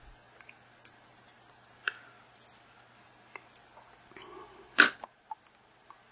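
Scattered light clicks and ticks of a plastic pry tool and cracked phone digitizer glass being handled as the digitizer's ribbon cable connector is worked free. One much sharper click comes about five seconds in.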